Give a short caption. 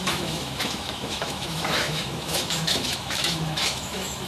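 Wood fire crackling in an open hearth, with meat sizzling on an iron gridiron above it: irregular sharp pops throughout.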